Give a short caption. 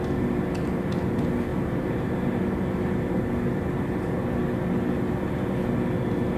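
Steady machinery drone with a low rumble and several steady humming tones running under the scene, with a few faint clicks of calculator keys being pressed.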